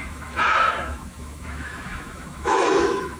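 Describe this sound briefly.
A man breathing hard as he recovers from a set of kettlebell swings.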